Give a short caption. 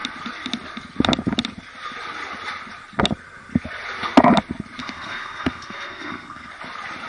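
Footsteps wading and splashing through shallow water on the floor of a flooded mine tunnel, with a few sharper sounds.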